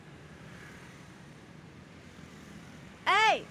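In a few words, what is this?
motor scooter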